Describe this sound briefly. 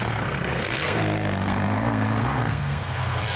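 Husqvarna FC 450 motocross bike's single-cylinder four-stroke engine revving up and dropping off over and over, its pitch climbing under throttle and falling each time it shuts off, as the bike accelerates out of corners and over jumps.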